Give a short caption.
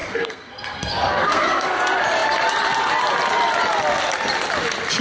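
A basketball dribbled on a hardwood gym floor, mixed with players' and spectators' voices echoing in the hall.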